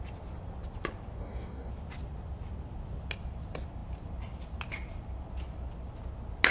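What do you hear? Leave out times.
Pickleball paddles striking the plastic ball during a rally: a run of sharp pops, most of them faint.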